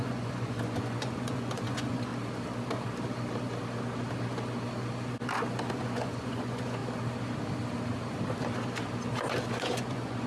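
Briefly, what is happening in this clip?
Hard plastic fender-well parts of a C5 Corvette being handled, scraped and pressed into place by hand.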